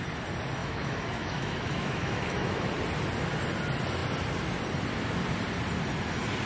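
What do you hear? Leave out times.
Steady roadway traffic noise, an even rumble of passing vehicles.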